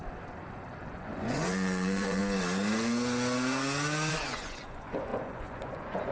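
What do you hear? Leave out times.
Small child's dirt bike engine revved hard, its pitch rising, as the rear wheel spins in the dirt.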